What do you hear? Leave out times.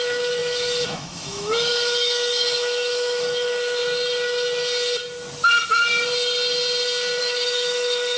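Steam locomotive whistle blowing three long blasts, each sliding up to a steady pitch as it opens, with a brief pip just before the third and a hiss of steam under the tone.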